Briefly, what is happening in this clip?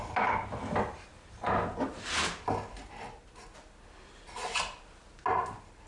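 Small metal hand plane taking shavings off the edge of a wooden box, a scraping wood-on-metal sound in a series of short, irregular strokes.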